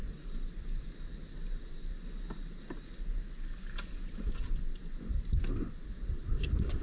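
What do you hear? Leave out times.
Steady high-pitched trill of night insects.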